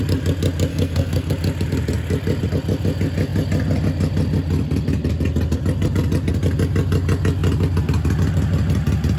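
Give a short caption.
Racing lawn mower's small engine running loud through an open exhaust pipe at a steady pace.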